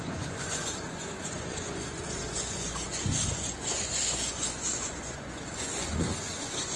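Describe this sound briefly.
Soft rustling of a hand rubbing a puppy's fur and the cloth under it.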